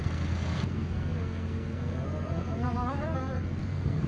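Car cabin noise while driving on a rain-soaked road: a steady low drone of engine and tyres on wet tarmac. A hiss stops abruptly about a second in, and a brief wavering voice-like tone sounds in the second half.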